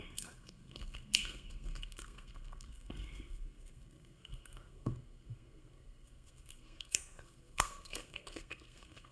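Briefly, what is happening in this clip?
Close-miked chewing and biting of cape gooseberries (golden berries): a steady run of wet mouth clicks and smacks, with a few dull thumps.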